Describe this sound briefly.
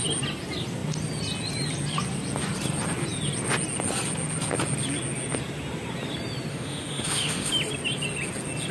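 Outdoor ambience: small birds chirping now and then over a low steady hum, with a thin, steady high-pitched whine that cuts out and comes back a few times.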